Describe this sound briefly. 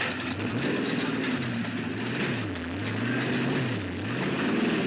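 Sandrail dune buggy engine, heard from inside the open buggy, revving up and down in quick swings as the throttle is worked.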